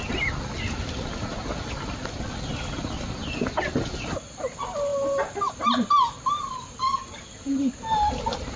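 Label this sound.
puppy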